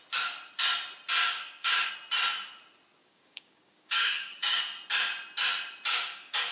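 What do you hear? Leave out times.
A series of sharp, ringing knocks, like hammer blows.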